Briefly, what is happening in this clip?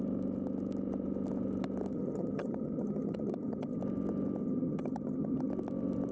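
A motor vehicle's engine running steadily as it drives on a wet road.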